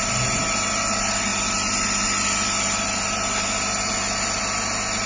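Steady hum with a constant high-pitched whine from the diode laser engraver's cooling fans and equipment running while the laser is idle, with a faint low bump about half a second in as the plate is handled.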